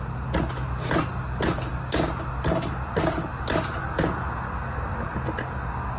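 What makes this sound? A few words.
crankshaft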